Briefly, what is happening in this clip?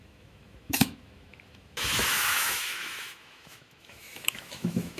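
Scattered clicks and knocks of objects being handled.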